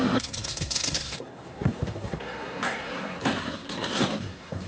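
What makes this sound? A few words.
puppy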